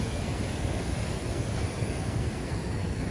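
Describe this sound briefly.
Fast whitewater rapids of the Kicking Horse River rushing over and around rocks, a steady loud rush with the current running strong.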